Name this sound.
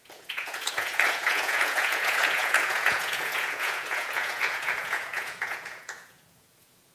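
audience applause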